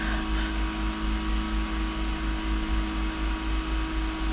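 Steady electrical mains hum with faint hiss.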